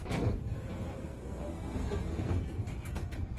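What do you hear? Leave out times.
Hawker Siddeley-built 01200-series Orange Line subway car running, heard from inside the car as a steady low rumble.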